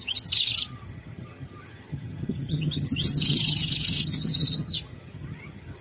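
European goldfinch singing: a short twittering phrase at the start, then a longer phrase of fast, high trills from about two to four and a half seconds in, over a low rumble.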